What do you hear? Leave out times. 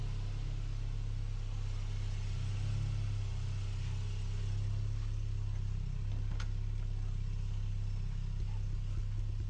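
1982 Volkswagen Rabbit pickup (Caddy) engine idling steadily during its warm-up after a cold start.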